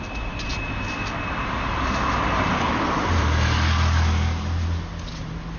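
A car passing by on the street, its tyre and engine noise swelling to a peak about four seconds in, with a low engine hum as it goes past, then falling away.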